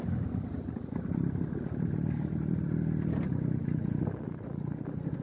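Motorboat engine running just after starting, with the boat getting under way.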